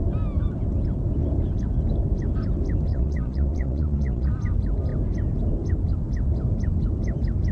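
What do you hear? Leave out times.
Rainforest bird ambience: a steady low background noise with several birds giving short calls.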